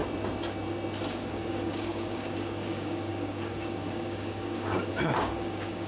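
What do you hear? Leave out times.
Small knocks and clatter of things handled on a kitchen counter.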